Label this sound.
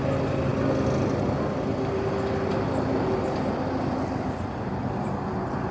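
vehicle engine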